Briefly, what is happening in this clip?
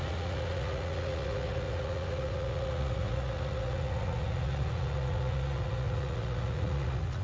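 John Deere 5210 tractor's diesel engine running at a steady speed, growing gradually quieter.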